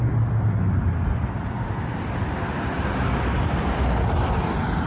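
Road traffic noise, with a vehicle passing that swells to its loudest about four seconds in.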